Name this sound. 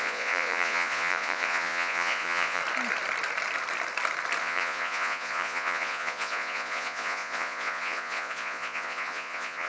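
audience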